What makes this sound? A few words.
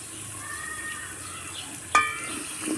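cow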